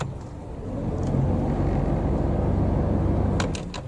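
Motor cruiser's inboard diesel engine running under way, swelling louder about a second in and easing back near the end, with a few sharp clicks near the end.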